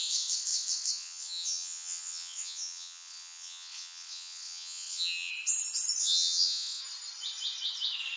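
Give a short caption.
Forest birdsong.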